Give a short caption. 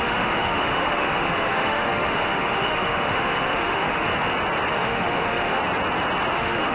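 Senior Telemaster radio-control model airplane in flight, heard from a camera on board: a loud, steady rush of motor, propeller and wind noise that holds the same pitch throughout.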